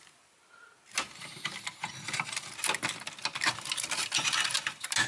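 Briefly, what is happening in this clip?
Hands working a circuit board out of an opened Betamax VCR: irregular clicks, taps and rattles of the board, its plug-in connectors and wiring against the metal chassis.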